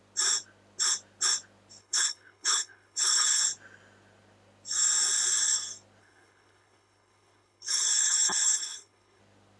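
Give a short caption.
Scuba regulator breathed through a full-face mask, its air flow hissing in separate bursts with quiet gaps.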